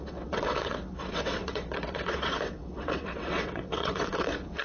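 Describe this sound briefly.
Close-up handling noises: scratching and rustling broken by several sharp clicks and knocks.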